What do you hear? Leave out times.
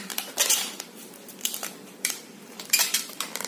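Long latex modelling balloon being squeezed and twisted into bubbles by hand, giving irregular short squeaks and rubs.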